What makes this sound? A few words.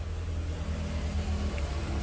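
vehicle engine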